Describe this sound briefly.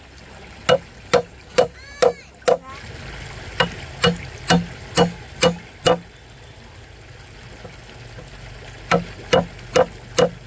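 Trickling stream water.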